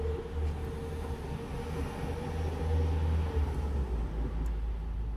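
Passenger train passing over a level crossing, heard from inside a waiting car as a steady low rumble with a faint hum that fades out about three and a half seconds in.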